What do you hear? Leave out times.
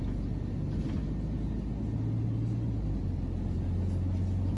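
Mercedes-Benz Citaro city bus heard from inside the passenger cabin while driving.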